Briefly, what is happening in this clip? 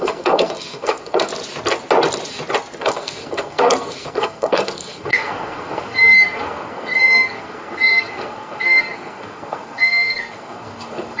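Hydraulic cab-tilt hand pump of a KamAZ-43118 being worked with a lever bar.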